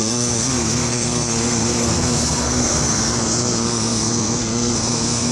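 Bumblebee buzzing, a low hum that wavers in pitch, over a steady background hiss.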